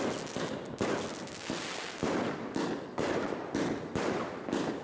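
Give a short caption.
A 61-shot F4 firework battery of 25–30 mm shots firing without a break.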